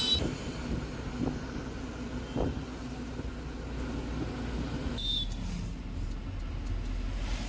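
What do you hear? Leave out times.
Steady engine hum and road rumble heard from inside a moving vehicle in traffic.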